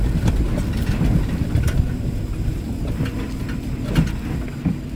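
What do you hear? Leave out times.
Inside the cabin of a 2013 Toyota 4Runner SR5 crawling over a rough dirt trail: a steady low rumble from the truck.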